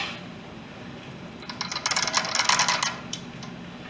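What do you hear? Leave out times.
Electric pressure cooker's stainless lid being unlocked and taken off.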